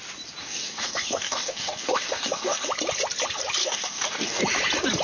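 Water pouring and gurgling: a quick run of small splashing blips that starts about half a second in and grows louder.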